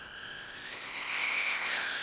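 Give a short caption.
Small electric radio-controlled car passing close by on asphalt: a high motor and gear whine mixed with tyre noise.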